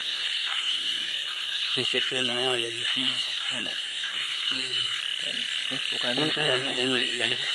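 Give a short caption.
Frogs calling: a steady high-pitched chorus throughout.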